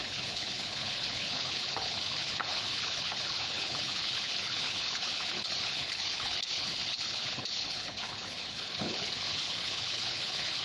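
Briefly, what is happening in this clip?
Concrete pour on a foundation slab: a steady hiss-like noise.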